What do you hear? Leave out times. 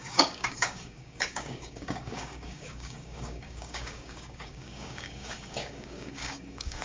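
Slime being kneaded and stretched by hand.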